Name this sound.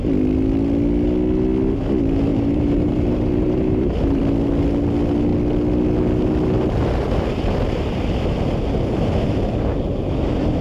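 motorcycle engine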